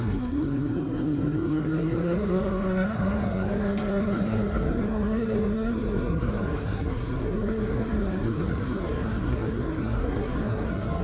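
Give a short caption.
Arctic Cat snowmobile engine running under way.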